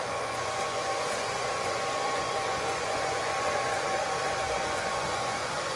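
Handheld hair dryer blowing on a wet puppy's coat: a steady rush of air with a faint steady whine.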